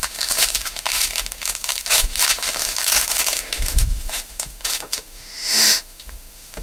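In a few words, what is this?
foil wrapper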